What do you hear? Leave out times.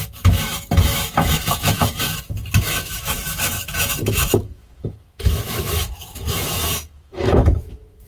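A hand wire brush scrubbing rust off the cast-iron leg joints and screws of an andiron, in long spells of quick scratchy strokes after a few knocks of the metal being handled.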